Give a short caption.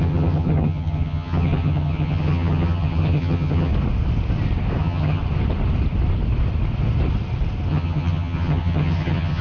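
Wind buffeting the microphone of a cyclist riding at speed: a steady low rumble that does not let up.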